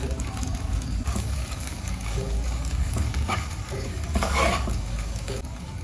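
Cooked spaghetti sautéing in oil in a pot on the stove: a steady sizzle, with a few brief louder stirring sounds about one, three and four and a half seconds in.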